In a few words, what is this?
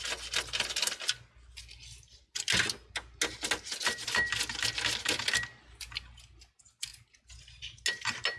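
screwdriver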